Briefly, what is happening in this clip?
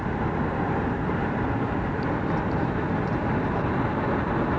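Steady road noise inside a pickup truck's cabin at highway speed: tyres on asphalt and engine drone.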